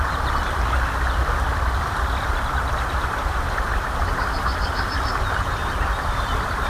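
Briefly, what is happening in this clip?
River water rushing steadily over a shallow riffle, with wind rumbling on the microphone.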